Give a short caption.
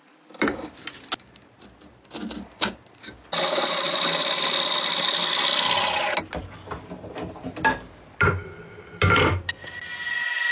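Workshop woodworking sounds. First a few clicks and knocks as a bench vise is tightened on a wooden strip.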